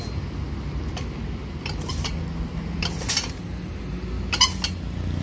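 Hand-lever bench shear (cizalla) cutting galvanized steel sheet in short bites, about six sharp metallic snips roughly a second apart, the loudest near the end. A low steady rumble runs underneath.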